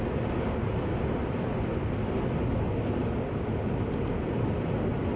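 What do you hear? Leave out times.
Steady tyre, engine and wind noise inside a car's cabin while it drives on a motorway, with an even low rumble.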